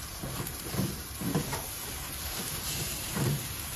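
Yakitori skewers sizzling on a commercial gas grill with a steady hiss, with a few soft low knocks.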